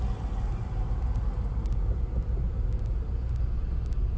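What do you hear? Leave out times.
Road and engine noise inside a moving car's cabin: a steady low rumble.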